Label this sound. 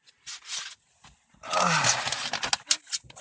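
handling noise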